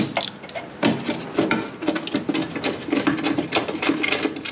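Ratchet wrench clicking in quick runs with short pauses, backing out the mounting screws of a car's voltage regulator.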